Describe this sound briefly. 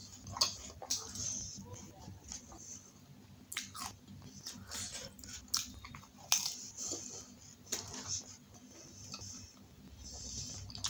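Close-miked chewing of pani puri: the crisp fried puri shells crunching between the teeth in many short, irregular crackles and crunches, over a steady low hum.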